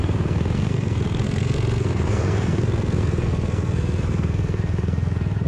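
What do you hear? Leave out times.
ATV engine running steadily.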